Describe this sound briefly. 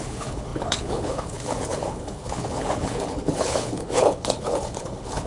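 Cardboard aquarium cover being slid into place around a tank: scattered scrapes, rustles and light knocks of the cardboard against the tank, over a faint steady hum.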